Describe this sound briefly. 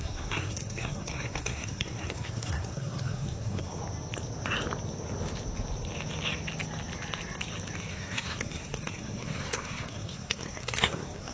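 A calico cat eating raw fish.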